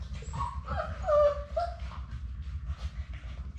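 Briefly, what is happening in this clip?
Labrador Retriever puppies nursing from their mother, whimpering and yipping in short high cries.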